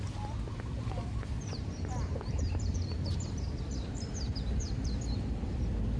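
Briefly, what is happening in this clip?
Outdoor ambience with a steady low rumble.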